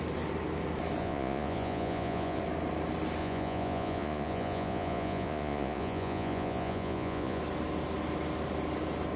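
Airbrush spraying paint with a steady hiss, cut off briefly about six times as the trigger is released, over a steady low hum from the spray booth's fan.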